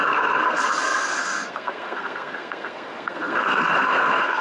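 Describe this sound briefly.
A scuba diver breathing underwater through a regulator.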